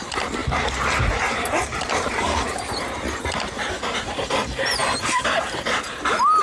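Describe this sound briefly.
A crowd of dogs panting close by, growing louder.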